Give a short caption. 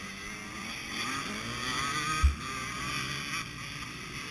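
KTM 150 SX two-stroke motocross engine running at an uneven idle, its pitch wavering up and down, while the bike lies on its side and is hauled upright. Sharp knocks from handling the downed bike come a few times.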